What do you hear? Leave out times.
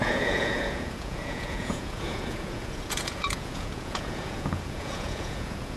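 A man breathing and sniffing as he strains at close work, with a few light clicks and taps as the air-line fitting and a screwdriver are worked through the hole in the suspension spring seat.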